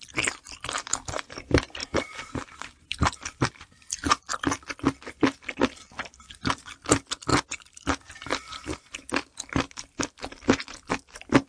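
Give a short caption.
Close-miked, wet chewing and mouth clicks of someone eating raw sea cucumber with its roe and innards.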